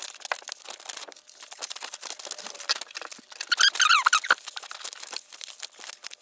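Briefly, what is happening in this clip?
Scissors cutting printed paper along a curved line: a steady run of small snips and paper rustling.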